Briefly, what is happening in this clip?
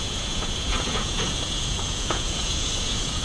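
Steady high-pitched hiss and whine of commercial-kitchen background noise.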